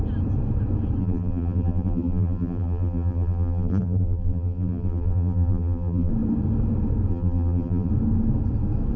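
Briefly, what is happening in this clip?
Steady low rumble of a car's engine and tyres on a wet, slushy road, heard from inside the cabin.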